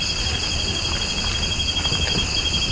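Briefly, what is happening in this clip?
Night insects, crickets among them, trilling steadily in several high tones, one a fast pulsed trill that stops and starts again several times. Faint rustles and light knocks of papery wasp-nest comb being handled and dropped into a plastic bucket.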